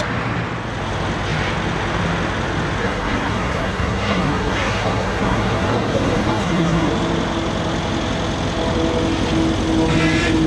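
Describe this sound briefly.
Mercedes-Benz E63 AMG S Wagon's twin-turbo V8 idling steadily.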